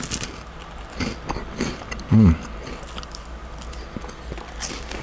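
A person chewing a bite of crispy wafer with a whipped chocolate filling, with faint crunching and small mouth clicks. Midway there is a short hum of the voice.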